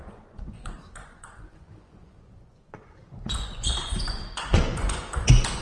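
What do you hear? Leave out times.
Table tennis rallies: the celluloid-type plastic ball clicking off rackets and bouncing on the table in two spells of quick strikes, with short shoe squeaks on the court floor in between.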